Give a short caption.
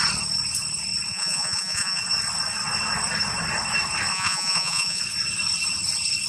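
A steady, high-pitched drone of insects, unbroken throughout.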